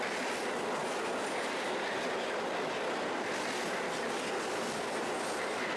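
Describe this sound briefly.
A Pullman-Standard R46 subway train pulls into an underground station.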